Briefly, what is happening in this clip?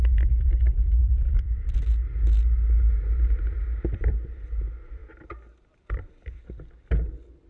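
Wind buffeting the microphone of a handlebar-mounted camera on a moving road bike, a loud steady rumble mixed with tyre and road noise and scattered clicks and rattles from road vibration.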